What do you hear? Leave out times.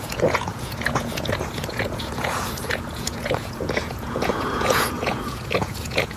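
Pug licking a person's face and ear: many quick, irregular wet clicks and tongue smacks.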